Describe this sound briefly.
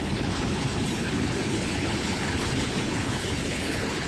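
Freight train rolling past close by.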